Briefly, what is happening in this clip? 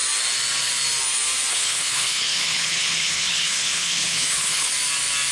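Electric angle grinder running continuously against a steel dump truck body, grinding paint off the metal; its whine sags in pitch each time it is pressed in and recovers as the pressure eases.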